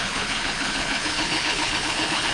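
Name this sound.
cordless drill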